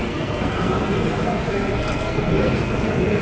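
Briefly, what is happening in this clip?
Seoul Metro Line 9 subway train running, heard from inside the car: a steady rumble of wheels on track with several motor whines slowly rising in pitch as the train gathers speed.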